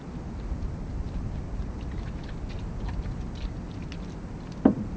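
Low rumble of wind buffeting the microphone, with scattered faint clicks. One short, sharp pitched call near the end is the loudest sound.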